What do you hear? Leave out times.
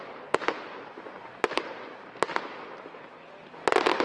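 Fireworks display.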